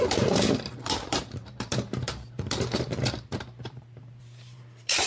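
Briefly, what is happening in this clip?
Two Beyblade Burst spinning tops, one a Zone Lúinor L5, battling in a plastic stadium: rapid sharp clacks and rattling as they collide and grind against each other and the floor.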